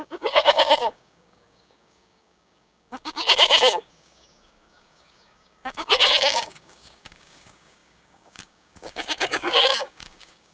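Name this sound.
goat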